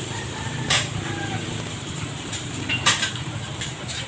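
Sharp metallic clicks and clanks as a flat steel bar is handled and set into a manual bending jig: one about a second in, one about three seconds in, and a few more near the end. A steady low rumble runs underneath.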